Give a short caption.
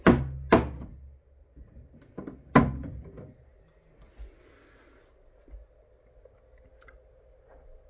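Plastic cricket enclosures being handled.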